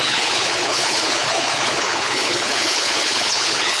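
Steady outdoor ambient rush with no clear single source. A few faint high chirps rise over it, the sharpest one about three and a half seconds in.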